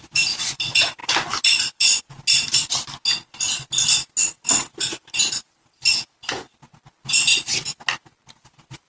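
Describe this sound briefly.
Hands handling a leather billfold and paper bills: a long run of short rustles and clicks.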